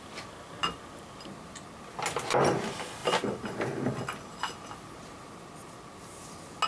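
Paintbrushes and small glass dishes of paint handled on a tabletop: a few light clicks, a louder clink with a short rattle about two seconds in, and another click near the end.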